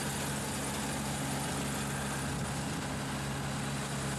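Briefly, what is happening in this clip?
Kubota ER447 Dynalite combine harvester's diesel engine and machinery running steadily under load as it works through the rice field.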